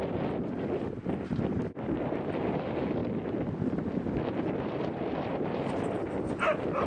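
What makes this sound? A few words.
dog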